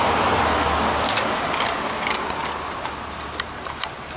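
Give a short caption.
Irregular clicks, taps and scratches from a golden retriever puppy's claws on a plastic tub.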